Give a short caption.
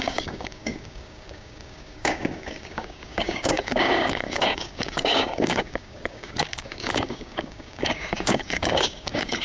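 Hard plastic parts of an SPD Megazord toy clicking and clattering as they are flipped and snapped into place. The clicks are scattered.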